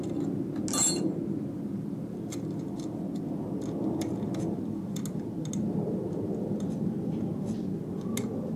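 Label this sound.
sharpening jig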